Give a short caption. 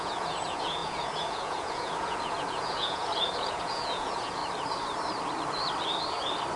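Steady, far-off jet noise from a landing Bombardier CRJ900 regional jet's rear-mounted turbofan engines, with a songbird singing a continuous run of quick chirps and warbles over it.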